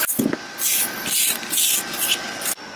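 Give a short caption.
Gloved hands handling and rubbing 400-grit sandpaper on a paint stick.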